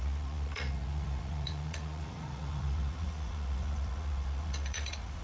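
Light clinks of a spoon on a glass bowl and of a dish as poppy-seed paste and chopped walnuts are scraped onto rolled dough: single clicks about a second in and around two seconds, and a quick cluster of clicks near five seconds, over a low steady hum.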